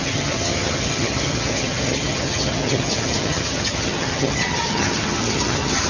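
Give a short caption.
Automatic cartoning machine running, packing glazed curd snacks one per cardboard carton: a steady mechanical clatter of its conveyor and carton mechanisms, with scattered light clicks.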